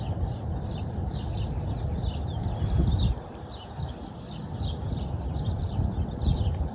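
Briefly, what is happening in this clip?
Many small birds chirping in quick, overlapping calls over a steady low rumble, with a couple of soft knocks.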